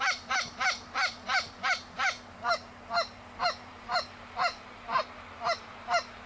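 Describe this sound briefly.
Canada goose honks: a quick, even series of short two-note honks.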